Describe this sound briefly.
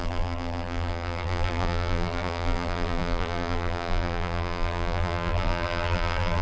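A vehicle engine running steadily at idle, with a low rumble that swells and fades.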